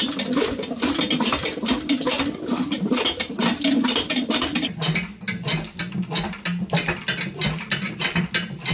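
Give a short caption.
Cast-iron tubewell hand pump worked fast: its handle, linkage and plunger rod clank and rattle in rapid repeated strokes. The pump has just been primed with water poured into the top and is being pumped to draw water up after the repair.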